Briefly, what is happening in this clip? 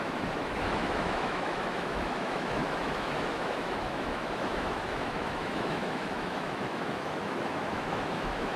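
Mountain stream rushing steadily over a shallow, rocky riffle.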